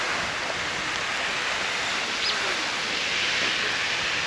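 Steady rushing noise outdoors, even throughout.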